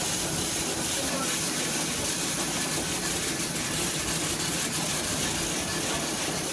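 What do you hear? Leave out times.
Steady hiss of lab machinery.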